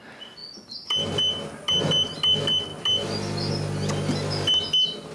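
Vulcan Dishlex 500E dishwasher's control panel giving a string of short, same-pitched beeps with button clicks. Its motor then hums steadily for about a second and a half before stopping, and one more beep comes near the end: the repaired control board is responding and the machine runs.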